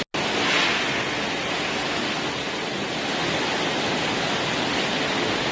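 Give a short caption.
Potato processing machine on a French fry production line running: a steady, even rushing hiss with no clear pitch.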